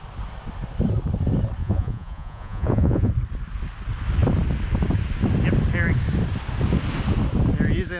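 Wind buffeting the microphone in uneven gusts, over waves washing onto a sand beach.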